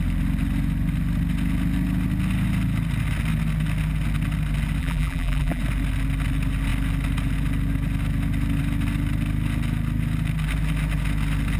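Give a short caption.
Harley-Davidson Road Glide Custom's V-twin engine running at cruising speed under a steady rush of wind and road noise, the engine note shifting a couple of times as the throttle changes.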